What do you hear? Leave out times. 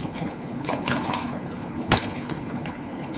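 Steel slotted spoon clinking and scraping against a steel plate as it stirs and scoops a dry puffed-rice mixture: quiet, irregular clinks over a steady low hum.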